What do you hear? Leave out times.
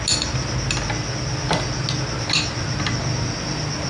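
A machine motor hums, swells a little.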